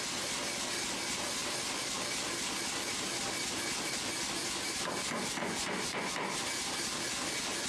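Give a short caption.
Sahinler pneumatic power hammer running steadily.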